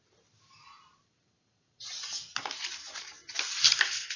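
Rustling and knocking of a picture book being handled and lowered, starting about two seconds in, with several short sharp taps among the paper noise.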